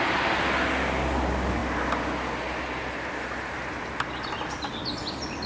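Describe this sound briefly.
Outdoor ambience.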